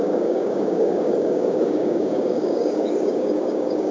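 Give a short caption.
Steady, even rushing background noise picked up by an outdoor nest camera's microphone.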